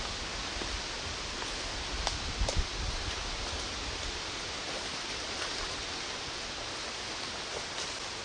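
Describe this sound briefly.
Footsteps through ferns and undergrowth, the vegetation rustling steadily, with scattered snaps and cracks of twigs underfoot. Wind in the trees adds a steady hiss.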